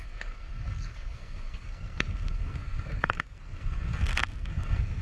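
Nacra 14 catamaran sailing fast in strong wind: wind buffeting the microphone over water rushing and splashing past the hulls, with a few sharp slaps and clatters as the sail swings across the boat, the loudest about four seconds in.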